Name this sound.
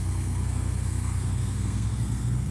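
aircraft engine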